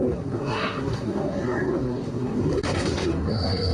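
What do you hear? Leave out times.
Domestic pigeons cooing in low, arching calls.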